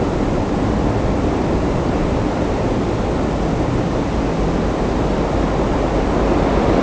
St Leonard's Church, Woodcote - Meditation in St Leonard's Church
A 20 minute mindfulness meditation following the breath. Recorded employing a matched pair of Sennheiser 8020s either side of a Jecklin Disk and a Sound Devices 788T.